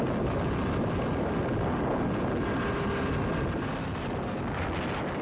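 Steady rushing and rumbling noise: water pouring from a C-130 Hercules' MAFFS discharge nozzle onto the tarmac, with a faint steady hum of aircraft machinery under it.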